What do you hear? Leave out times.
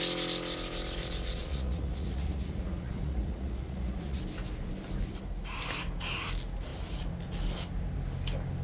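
Abrasive paper sanding a metal part of an old hydraulic bottle jack: quick back-and-forth rubbing strokes.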